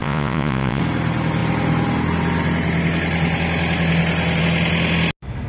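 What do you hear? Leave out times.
Excavator diesel engine running steadily at a constant speed.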